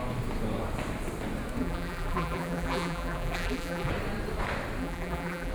Walking through the stationFrom the train station hall, To MRT station platform
Please turn up the volume a little
Binaural recordings, Sony PCM D100 + Soundman OKM II
Banqiao District, New Taipei City, Taiwan, 1 March, 17:00